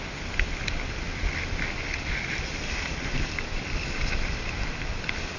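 Skis sliding over packed snow with a steady hiss and scattered small clicks, under low wind rumble on the microphone.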